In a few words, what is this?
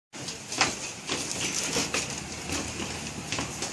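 footsteps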